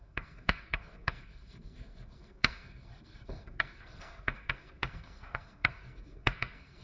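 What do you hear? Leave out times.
Chalk writing on a chalkboard: a string of irregular sharp taps and short scratches as words are written out.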